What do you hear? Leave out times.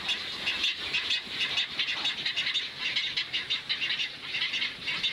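Wetland ambience at a spoonbill and egret nesting colony: a dense, steady high-pitched chorus of rapid chirps.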